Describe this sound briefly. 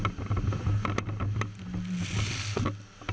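Stand-up jet ski engine running under throttle with water spraying and slapping against the hull.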